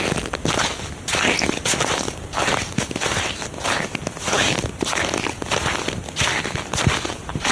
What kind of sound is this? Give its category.
Sound effects > Human sounds and actions